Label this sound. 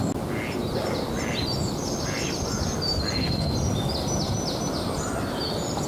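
wind and birds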